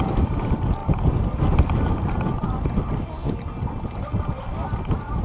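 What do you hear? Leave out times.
Wind buffeting an action-camera microphone on an open boat, a steady low rumble, with faint voices underneath.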